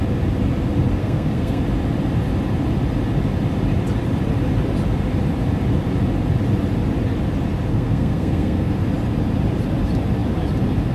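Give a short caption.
Steady cabin noise of a jet airliner in flight, heard from a window seat: a continuous low rumble of engines and airflow.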